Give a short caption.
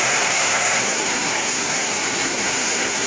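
Steady rushing of flowing water, like a stream.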